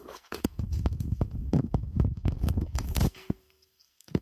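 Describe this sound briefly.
African grey parrot working at the taped-on phone, its beak and feet tearing and crackling at the tape and the phone's casing right at the microphone, in two long bouts of loud scratching with a pause between.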